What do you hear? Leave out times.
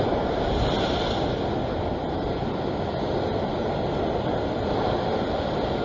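Ocean surf rushing and washing over a rock ledge in a steady roar.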